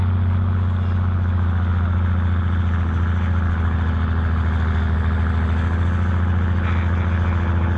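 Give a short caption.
Tractor engine running steadily at one constant speed, a low, even drone with no revving.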